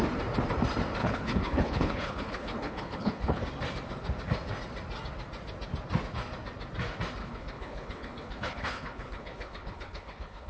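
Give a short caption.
Vale of Rheidol 2-6-2T narrow-gauge steam tank locomotive and its coaches running past, the wheels clattering in a fast, regular rhythm.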